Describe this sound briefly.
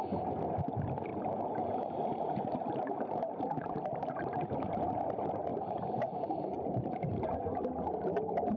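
Underwater sound through a camera housing: a steady muffled rumble of water.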